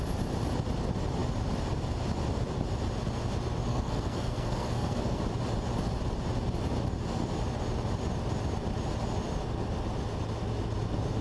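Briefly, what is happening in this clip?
Kawasaki ZZR1400 inline-four under way at steady speed, heard from on board the motorcycle as a steady engine drone under heavy wind rush on the microphone.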